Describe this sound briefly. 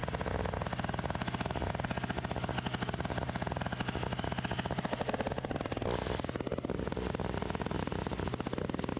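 Craftsman single-stage snowblower's 5 HP Tecumseh engine running steadily, driving the auger through its freshly reseated belt, which no longer binds on the pulley.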